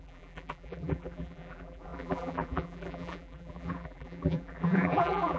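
Handling noise from a cross-stitch fabric piece: scattered rustles and light clicks, with a denser rustle about four and a half seconds in.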